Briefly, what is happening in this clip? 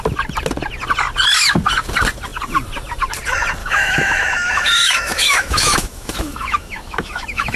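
Young broiler meat chickens clucking and calling as they are lifted out of a plastic crate and set down, with scattered knocks and scuffles of the birds being handled.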